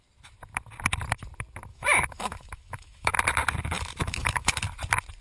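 Camera handling noise: irregular knocks and rubbing over a low rumble as the camera is grabbed and swung about.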